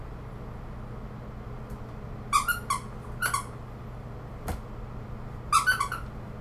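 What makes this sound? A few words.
squeaky toy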